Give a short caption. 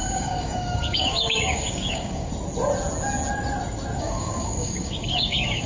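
Red-whiskered bulbul singing.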